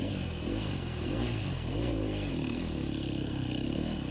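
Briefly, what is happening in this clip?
KTM SX-F 250 dirt bike's four-stroke single-cylinder engine, ridden off-road.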